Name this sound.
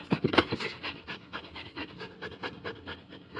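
dog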